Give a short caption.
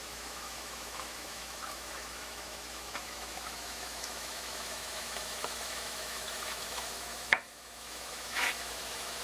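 Tortilla pieces deep-frying in hot oil in a wire fryer basket, a steady sizzle.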